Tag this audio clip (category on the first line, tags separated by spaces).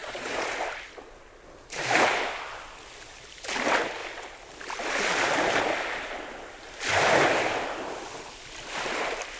Soundscapes > Nature
beach seaside waves